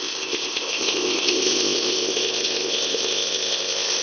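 Kitchen faucet running steadily, its stream splashing over a raw chicken piece being rinsed under it. The water sound grows a little fuller about a second in.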